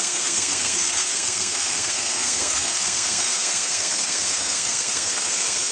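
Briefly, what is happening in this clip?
Small waterfall spilling between boulders into a shallow rocky pool: a steady, hissy splashing of falling water.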